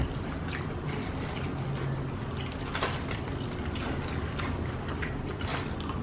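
A person eating a chicken wing: faint wet mouth sounds, lip smacks and chewing, with a few soft clicks scattered through, over a steady low hum.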